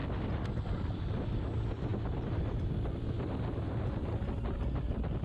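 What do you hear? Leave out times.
Loud wind rush on the microphone of a moving motorcycle, over the steady running of its engine and the road.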